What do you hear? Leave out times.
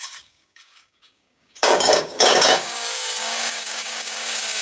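Angle grinder cutting thin-walled square steel tube: a harsh grinding hiss over the motor's whine, the pitch dipping and recovering as the disc bites. A clatter of loose steel pieces follows.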